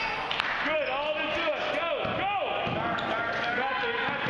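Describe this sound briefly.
A basketball bouncing on a gym's hardwood floor during live play, with sharp impacts throughout, over a steady mix of indistinct voices from players and spectators in the hall.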